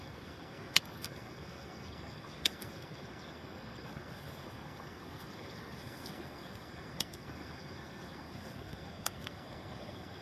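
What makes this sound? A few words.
plant stems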